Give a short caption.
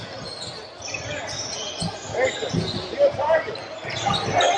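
Basketball game in a large hardwood-floored gym: the ball dribbling and bouncing on the court, short high sneaker squeaks now and then, and players and coaches calling out, all echoing in the hall.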